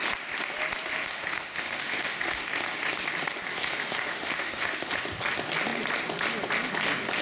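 Audience applauding: dense, continuous clapping from many hands.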